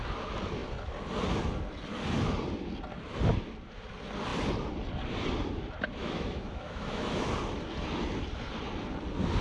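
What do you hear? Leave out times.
Wind rushing over the camera's microphone as a longboard rolls downhill at speed, coming in uneven gusts, over the rumble of the wheels on asphalt.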